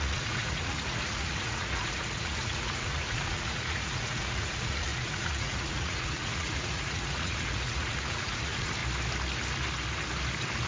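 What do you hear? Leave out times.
Soy-sauce braising liquid boiling hard in a frying pan, a steady bubbling sizzle as the glaze reduces.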